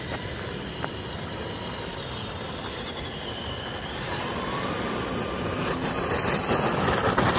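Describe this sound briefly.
Traxxas Bigfoot RC monster truck's brushed electric motor whining, rising and falling in pitch with the throttle, over the crunch of its tyres on gravel and slush.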